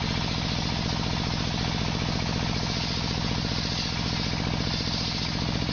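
Table-mounted circular saw ripping a sengon wood batten lengthwise: a steady hiss of the blade cutting through the wood over the rapid, even pulsing drone of the engine that drives it.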